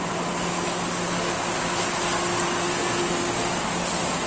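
Steady hum and hiss of an MBTA Green Line trolley car's onboard equipment, with a faint low drone under an even rush.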